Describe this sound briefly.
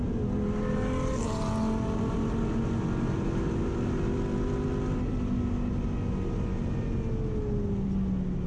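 Dodge Viper V10 engine driven hard on a race track.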